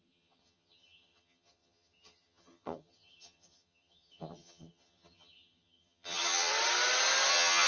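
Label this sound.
circular saw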